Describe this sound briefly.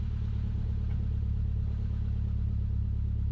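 Subaru Outback's boxer engine running with a loud exhaust note from an exhaust pipe broken in two under the car.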